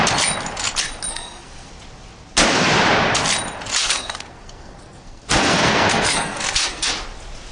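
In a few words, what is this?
rifle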